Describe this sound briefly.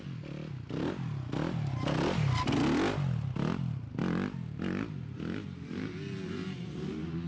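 Motocross dirt bike engine being ridden hard.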